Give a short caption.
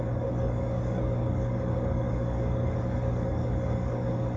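Steady hum of fish-tank equipment.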